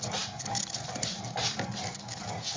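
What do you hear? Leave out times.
A gerbil gnawing and scratching at a cardboard snack tube: a rapid, irregular run of small clicks and scrapes.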